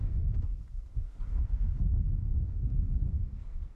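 Wind buffeting the microphone out on open water, a loud, gusty low rumble that eases briefly about a second in, over the wash of choppy sea.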